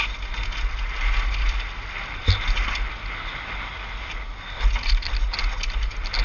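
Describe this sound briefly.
Trek Session 8 downhill mountain bike riding fast down a rocky dirt trail: tyres rumbling on dirt, the bike rattling over bumps, and wind buffeting the helmet-mounted microphone. Sharp knocks from the bike hitting rocks and roots.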